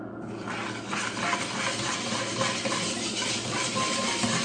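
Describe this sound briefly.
Wire whisk beating a liquid mixture in a bowl.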